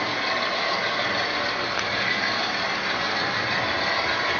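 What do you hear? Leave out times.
Model trains running on a model railway layout: the steady whirr of their small electric motors and the clatter of wheels over the track.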